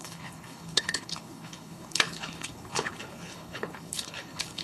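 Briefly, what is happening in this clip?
Two people eating chicken biryani by hand.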